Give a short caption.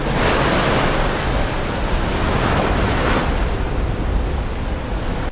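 Ocean surf.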